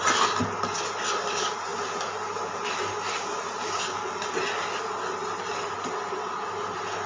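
A spatula stirring and scraping thick carrot halwa in a pan, with several soft scrapes in the first two seconds and again about three to four seconds in, over a steady hum.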